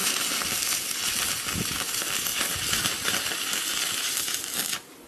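Stick-welding arc crackling steadily as the electrode runs a short weld on a steel pipe joint; the arc stops about four and a half seconds in.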